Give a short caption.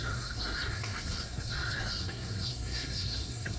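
Birds chirping over and over, short quick calls repeating throughout, over a steady low rumble.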